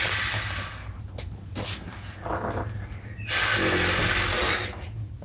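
A man breathing heavily close to the microphone: two long, rushing breaths of about a second each, the second, about three and a half seconds in, the louder.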